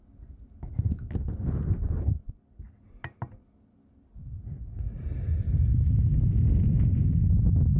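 Hands brushing, rubbing and tapping right against a recorder's microphones, heard very close. A sharp click comes first, then scattered crackly brushing and finger taps; from about halfway a steady rubbing swish sets in and grows louder.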